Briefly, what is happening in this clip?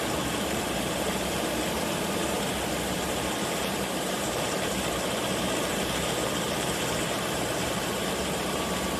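Land Rover engine running as the vehicle drives slowly along a dirt track, under a steady rushing noise.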